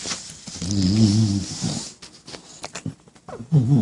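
A bulldog making two low, wavering grumbles, the first about half a second in and the second near the end.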